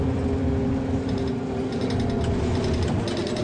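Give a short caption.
Irisbus Citelis 12 city bus heard from inside the passenger cabin while under way: engine and drivetrain running with road noise.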